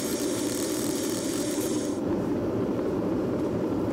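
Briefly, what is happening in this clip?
The forge burner roars steadily and loudly. Over it a hand hammer strikes a hot Damascus steel bar on the anvil in runs of quick ringing blows.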